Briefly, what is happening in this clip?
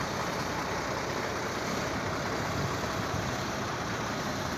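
Diesel engine of a heavy dump truck loaded with rubbish, running steadily while the truck is bogged down in soft soil and refuse.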